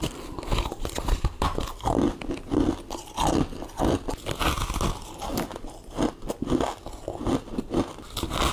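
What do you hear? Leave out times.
Mouth chewing and crunching frost ice: a dense, irregular run of crisp crunches and bites, with no pause.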